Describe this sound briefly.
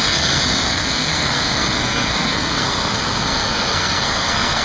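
Steady rush of ocean surf breaking on a sandy beach, swelling and easing slowly.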